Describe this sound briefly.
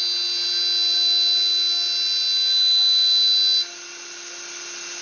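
CNC router spindle cutting circular holes into a wooden sheet, with its dust extraction running.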